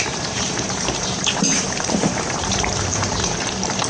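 Hotpot broth simmering in a stainless steel pot on a portable gas burner, with a few light clicks of chopsticks and utensils.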